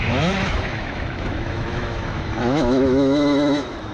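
Motocross bike's engine heard onboard at speed. It revs up briefly just after the start, then climbs and holds high revs from about two-thirds of the way through, and eases off near the end.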